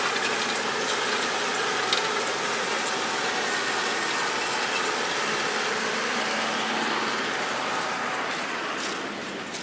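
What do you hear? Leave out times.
Kubota tractor engine running steadily while a round baler works rice straw, its gears and chains clattering.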